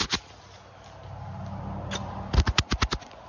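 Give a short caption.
Handling noise on the recording microphone as the phone and mic are adjusted.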